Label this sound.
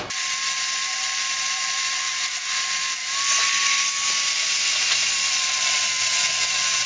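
rotary tool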